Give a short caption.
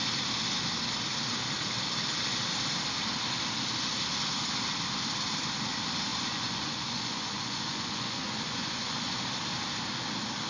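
Combine harvester running steadily, a constant rushing machine noise with no pauses or changes.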